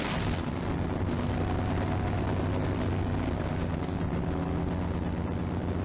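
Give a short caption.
V8 engine running in a garage, the throttle worked by hand at the carburetor.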